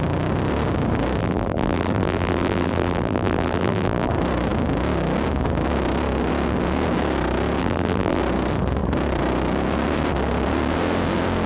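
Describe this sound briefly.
2007 Yamaha YZ450F dirt bike's four-stroke single-cylinder engine, heard on board, running hard and revving up and down as the bike rides a wooded singletrack trail.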